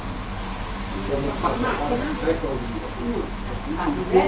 trattoria alla nuova speranza, castello 145, venezia